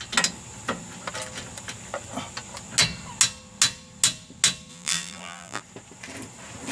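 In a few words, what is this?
hand tool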